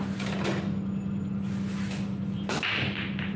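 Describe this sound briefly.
Nine-ball break shot.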